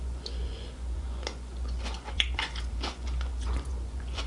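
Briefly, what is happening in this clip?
Close-miked eating of crab and lobster in gravy: wet chewing and biting with frequent crunchy clicks and cracks, over a steady low hum.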